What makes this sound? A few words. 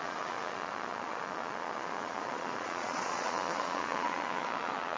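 traffic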